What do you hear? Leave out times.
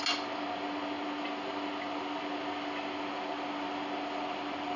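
Vintage 1970s rain lamp running: a steady hum from its base with liquid trickling down the strands into the basin.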